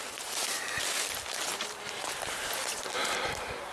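Footsteps pushing through thorny brush, with the bushes scraping and rustling against clothing and scattered sharp twig snaps; the loudest rustle comes about a second in.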